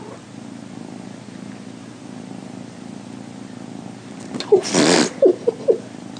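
Maine Coon kitten purring faintly and steadily while its tummy is rubbed. About four and a half seconds in comes a brief loud noisy burst with a few short squeaks.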